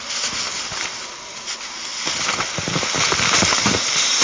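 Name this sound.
snow crunching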